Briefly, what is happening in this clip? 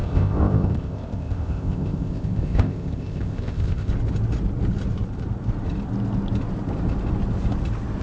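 Car driving on a road, heard from inside the cabin: a steady low rumble of engine and tyres.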